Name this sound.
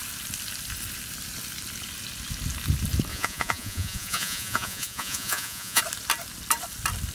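frying food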